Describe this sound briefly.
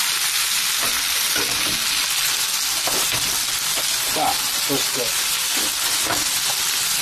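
Noodles, cabbage and pork sizzling steadily in a hot frying pan, stirred and tossed with chopsticks.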